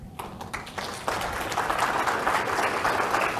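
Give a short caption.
Audience applauding.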